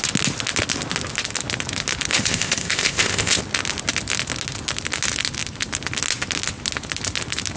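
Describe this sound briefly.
Small wood campfire crackling and popping, a dense irregular run of sharp snaps.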